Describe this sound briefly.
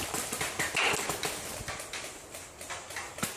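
Paintball markers firing in irregular runs of sharp pops.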